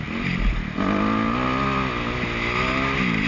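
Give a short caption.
2009 Yamaha YZ250F single-cylinder four-stroke motocross engine.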